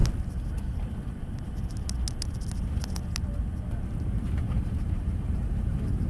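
Jet airliner on its landing roll, heard from a window seat over the wing: a thump right at the start, then a steady low roar of engines and runway rumble that grows gradually louder, with a few light rattles partway through. The wing's spoilers are raised, so the aircraft is braking after touchdown.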